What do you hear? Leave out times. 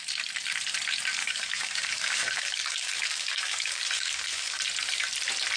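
Egg-battered baguette slices topped with shrimp deep-frying in a pan of hot oil, a steady sizzle.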